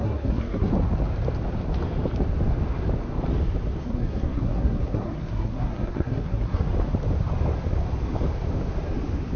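Wind buffeting the microphone: a loud, steady low rumble that flickers unevenly.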